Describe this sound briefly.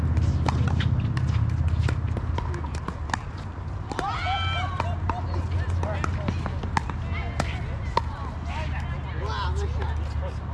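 Pickleball paddles striking a plastic pickleball: many short, sharp pops at irregular intervals throughout. A steady low rumble and brief voices run underneath.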